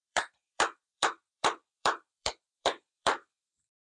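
One person clapping hands in a steady beat, a little over two claps a second, about eight claps, stopping about three and a half seconds in.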